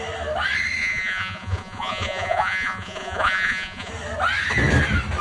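A woman screaming in terror: about five high shrieks in a row, each rising and then falling in pitch, with a short low thump a little after four and a half seconds in.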